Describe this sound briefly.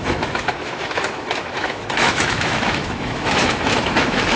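Large paper yard-waste bag being shaken open.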